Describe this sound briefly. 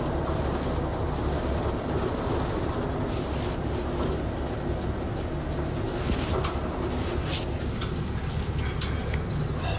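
Ofunato Line BRT bus running, heard from inside: a steady low engine and road rumble with a couple of brief knocks or rattles.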